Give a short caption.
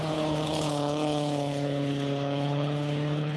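Rally car engines on a gravel special stage. First one engine's note falls steadily in pitch.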